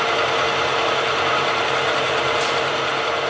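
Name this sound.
boring machine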